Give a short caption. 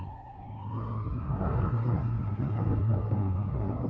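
An emergency-vehicle siren wailing: its pitch rises, sinks slowly.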